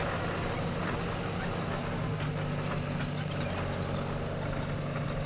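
Tractor engine running steadily under way, heard from inside the cab, with scattered clicks and rattles and one sharper knock about two seconds in.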